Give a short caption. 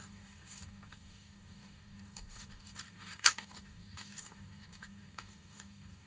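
Pages of a handmade paper junk journal being turned and handled: scattered soft paper rustles and light taps.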